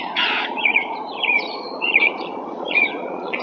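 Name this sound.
birds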